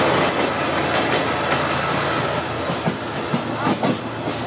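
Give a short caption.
Sagano Scenic Railway trolley train heard from its open-sided car with a grating floor: steady rumble of the car rolling on the rails.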